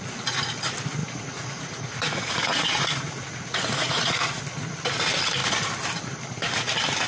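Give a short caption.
Irregular knocks, clicks and scrapes of hand work with tools.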